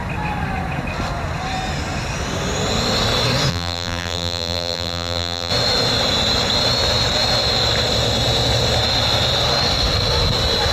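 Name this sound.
drone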